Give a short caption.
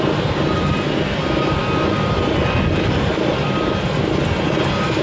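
Diesel engines of heavy construction machinery running.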